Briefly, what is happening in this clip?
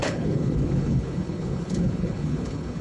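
A hand hoe chopping into garden soil, with a few sharp clicks as the blade strikes.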